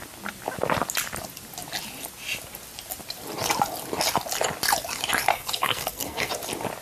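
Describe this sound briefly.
Close-miked eating sounds: a person biting and chewing crunchy food.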